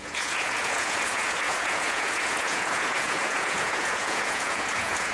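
Audience applauding, breaking out just after the start and holding steady.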